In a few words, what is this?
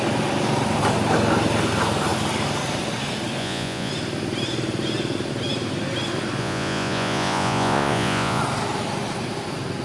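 ambient noise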